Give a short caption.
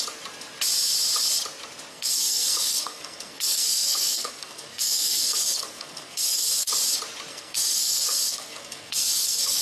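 Eyedrop bottle filling and capping machine running in a steady cycle.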